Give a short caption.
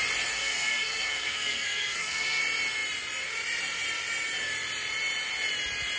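Corded electric rotary polisher buffing a boat hull.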